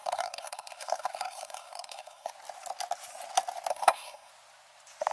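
Small clicks and clatter of hard plastic and metal parts being handled as a fish finder mount and gauge panel are worked loose on a boat dashboard, with two sharper knocks about three and three and a half seconds in, stopping shortly after.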